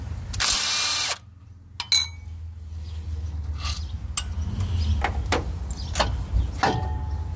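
A cordless power tool with a socket on a long extension runs in one short burst about half a second in, on a bolt beside the water pump pulley, and cuts off sharply. Then come scattered clicks and knocks of hands working parts loose among the pulleys, over a low steady hum.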